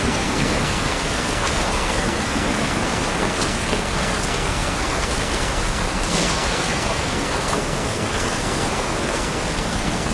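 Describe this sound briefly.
Steady rain falling, an even hiss with a few brief swells of louder spatter.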